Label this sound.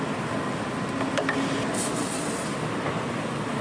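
street ambience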